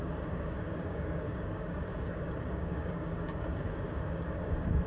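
Steady low background noise with a couple of faint clicks from white plastic blender parts being handled, near the start and again about three and a half seconds in.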